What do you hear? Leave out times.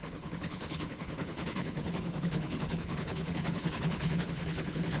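Steam locomotive working hard, its exhaust beats coming in a rapid, even rhythm and growing louder.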